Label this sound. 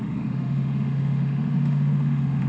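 boat engine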